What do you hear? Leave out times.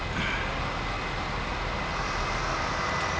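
Steady engine noise with a faint steady hum, running without a break.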